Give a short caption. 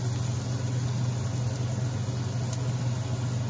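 Sliced onions sizzling in a stainless steel frying pan under a steady low hum.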